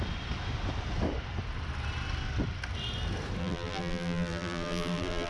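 Street traffic noise with a heavy, steady wind rumble on the microphone, as when riding through town. A faint rising engine tone comes in near the end.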